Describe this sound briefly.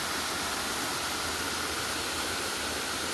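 Small waterfall cascading over rocks into a pool.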